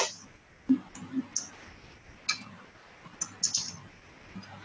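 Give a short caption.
Computer keyboard keystrokes: sparse, irregular clicks with short pauses between them, a few sharper than the rest.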